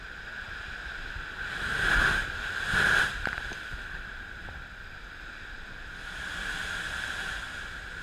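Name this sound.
scuba bubbles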